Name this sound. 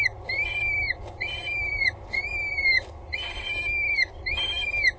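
falcon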